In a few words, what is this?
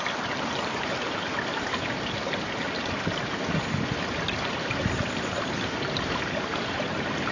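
stream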